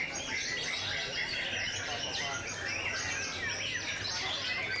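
Caged white-rumped shamas (murai batu) singing, a dense unbroken run of quick chirps and sliding whistles from several birds at once.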